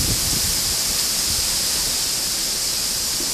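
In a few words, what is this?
wind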